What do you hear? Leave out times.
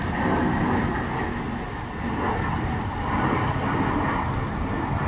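Wind buffeting the microphone: an uneven low rumble that swells and eases.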